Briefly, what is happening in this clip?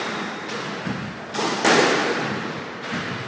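Squash rally.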